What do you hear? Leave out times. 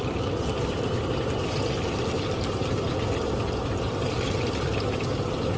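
Vadas deep-frying in hot oil in an iron kadhai: a steady sizzle with fine crackling.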